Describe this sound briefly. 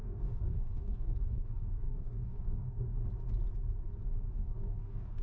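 Tyre and road noise inside the cabin of a Tesla electric car cruising at about 30 mph: a steady low rumble with no engine note.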